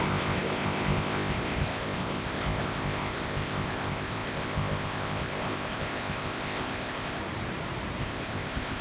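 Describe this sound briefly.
Muddy floodwater of a river in flood rushing past in a torrent: a loud, steady noise of water.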